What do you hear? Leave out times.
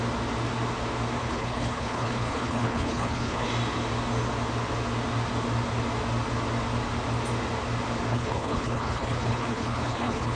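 Steady low electrical hum over a fan-like hiss.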